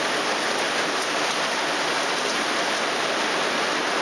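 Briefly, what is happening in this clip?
Heavy typhoon downpour: a loud, steady, even hiss of rain pelting onto shrub leaves and the ground.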